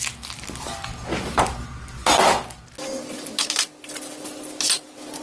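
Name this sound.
steel tubes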